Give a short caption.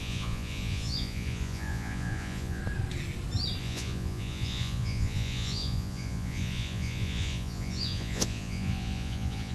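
Small birds chirping.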